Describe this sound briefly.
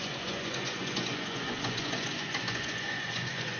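Model trains running on a layout.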